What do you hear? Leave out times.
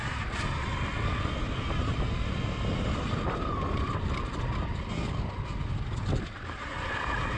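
Sur-Ron X electric dirt bike riding a rough dirt trail: a faint motor whine that wavers with speed, under heavy wind rumble on the handlebar-mounted camera, with a few knocks from bumps.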